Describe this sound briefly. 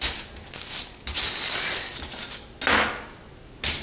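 Handling noise as a raw whole fish is moved and laid out on a plastic cutting board: a handful of short, irregular knocks and brief rustles.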